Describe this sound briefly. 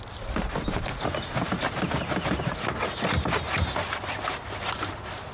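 Brush scrubbing a soapy car tire and wheel.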